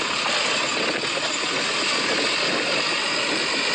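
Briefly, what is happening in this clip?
Yigong remote-control toy excavator's small motors and gears whirring steadily as it works its arm and bucket.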